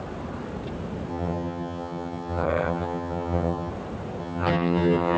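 Starter's pistol firing a single sharp shot about four and a half seconds in to start a 200 metres sprint, followed by about a second of noise from the stadium. Before it, low stadium murmur and a short call about two and a half seconds in.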